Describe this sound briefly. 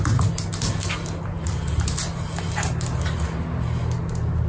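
Jack Russell Terrier puppy's claws clicking and scrabbling irregularly on a wooden floor as she tugs and jumps.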